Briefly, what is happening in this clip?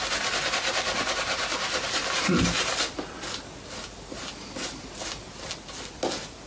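Shaving brush scrubbing lather onto the face.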